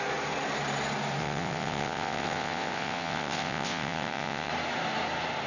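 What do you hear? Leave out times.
KiHa 85 series diesel railcar's Cummins diesel engines under power as the train pulls out of the station.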